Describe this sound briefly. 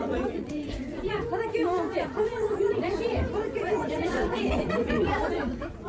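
Chatter of several voices talking over one another.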